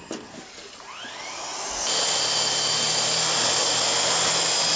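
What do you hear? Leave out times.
Rigid foam insulation boards being handled and set down, with irregular scraping and knocking.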